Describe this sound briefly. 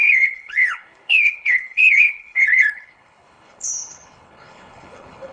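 Rufous-bellied thrush singing.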